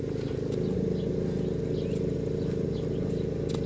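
A motor running steadily: an even, low hum with several steady tones.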